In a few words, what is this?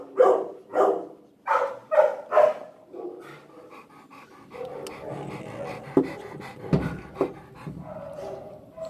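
dog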